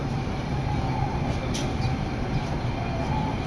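Subway train running through a tunnel, heard from inside the car: a steady low rumble and rolling noise with a few faint clicks.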